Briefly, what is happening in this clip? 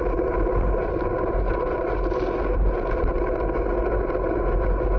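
Wind buffeting the microphone and tyre rumble from a bicycle riding over asphalt, loud and continuous, with a steady hum running underneath.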